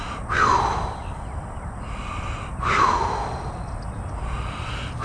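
A man's heavy breathing close to the microphone: three sharp breaths, one about every two and a half seconds, each dropping in pitch as it fades.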